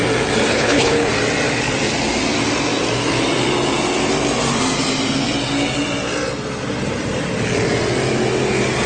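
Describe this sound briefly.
A field of modified race cars' V8 engines running laps of a short oval track.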